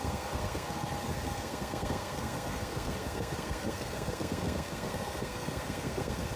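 2nd-gen Toyota 4Runner engine idling with the AC on and the compressor clutch engaged, a steady tone running over the engine noise. The compressor is cycling on and off at a steady pace, as it should, rather than rapidly.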